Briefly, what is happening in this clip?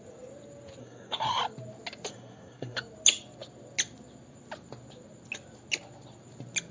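Baby macaque giving short, high squeaks at irregular intervals.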